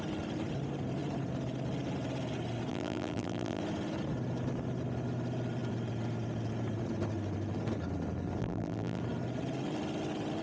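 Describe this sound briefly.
Off-road vehicle engine running continuously, its pitch rising and falling as the throttle changes.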